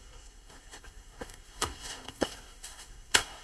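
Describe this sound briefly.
A blade chopping by hand: a run of irregular sharp knocks and cuts.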